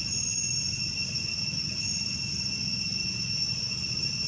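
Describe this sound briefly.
Steady insect chorus, a continuous high-pitched trill that never breaks, over a low background rumble.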